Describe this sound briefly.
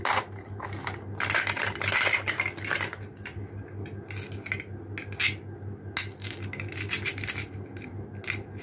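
Plastic toy fruit pieces and a plastic toy knife clicking and clacking against a plastic cutting board and each other, with a few short rasping sounds as the cut halves are pulled apart.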